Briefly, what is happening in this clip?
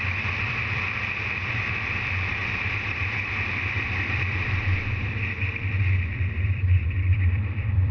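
A BMW 530d driving steadily along a road: its straight-six diesel engine together with tyre and wind noise make a continuous low rumble, heard muffled through a GoPro's sealed waterproof housing.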